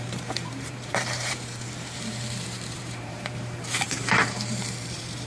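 Blue painter's tape being peeled off watercolor paper: a few light clicks and crackles, with the sharpest snap about four seconds in.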